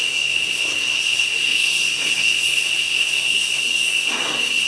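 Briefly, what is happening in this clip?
X20 two-channel toy RC helicopter in flight: its small electric motors and coaxial rotors give a steady high-pitched whine.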